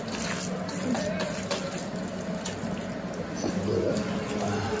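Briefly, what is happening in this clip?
Steady low hum throughout, with scattered sharp clicks and soft wet sounds of raw minced meat being scooped by hand from a steel mixing bowl.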